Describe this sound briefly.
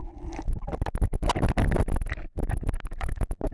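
Seawater sloshing and gurgling around a camera at and below the surface, muffled and close, with frequent knocks and rubbing on the camera body.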